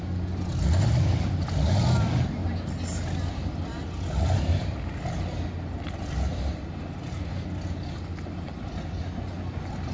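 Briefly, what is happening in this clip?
Motorboat engines running on the water, a low steady drone whose pitch slowly falls.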